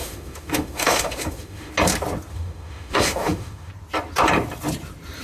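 Socket ratchet worked back and forth, tightening a bolt on a car's rear subframe brace: six short bursts of ratchet clicking about a second apart, one on each stroke of the handle.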